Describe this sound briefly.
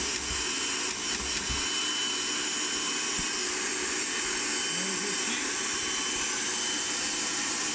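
Food processor motor starting up and grinding a thick falafel mixture.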